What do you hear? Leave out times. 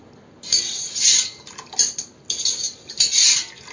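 Pots and a strainer clinking while chicken broth is strained from one pot into another.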